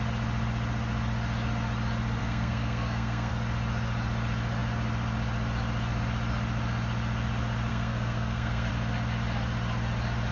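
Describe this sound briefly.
Kelotok river boat's inboard engine running steadily under way, a constant low drone that holds the same pitch and level throughout.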